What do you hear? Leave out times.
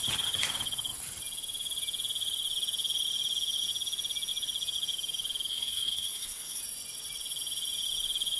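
Night insects trilling steadily in a high, fast-pulsing band, with a higher hiss that comes and goes.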